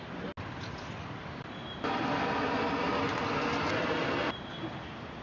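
Road traffic noise from a busy street. Two loud, steady, pitched blasts cut in and out abruptly: one about one and a half seconds in lasting about two and a half seconds, and another starting near the end.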